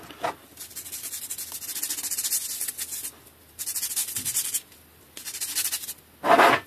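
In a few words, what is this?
toothbrush scrubbing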